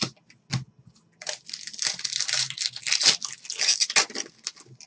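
A trading-card pack's foil wrapper being torn open and crinkled, with a few handling clicks before it.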